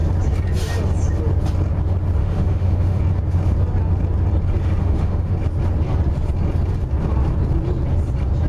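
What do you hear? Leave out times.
Scania OmniCity double-decker bus under way, heard from inside the passenger saloon: a steady low drone of its diesel engine together with road noise.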